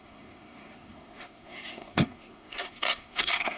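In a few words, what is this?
paper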